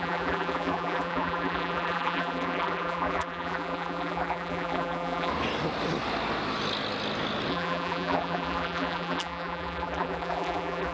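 Steady road traffic noise of cars and other vehicles running past, with two short clicks about three and nine seconds in.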